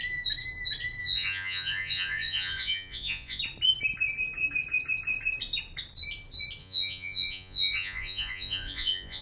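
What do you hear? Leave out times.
Timbrado canaries singing: a long chain of rapid trills and rolls, switching between fast repeated notes and held whistled notes.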